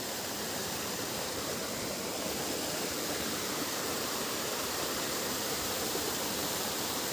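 A steady rush of running water, with no pauses or separate splashes.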